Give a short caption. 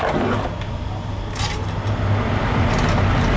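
Metal kitchen tongs clicking and live mud crabs' shells knocking as the crabs are lifted from a plastic basin into a cooking pot.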